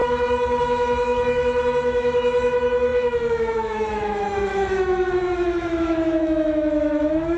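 Outdoor tornado warning siren sounding a warning. It holds a steady tone, slides down in pitch from about two and a half seconds in, then starts rising again near the end.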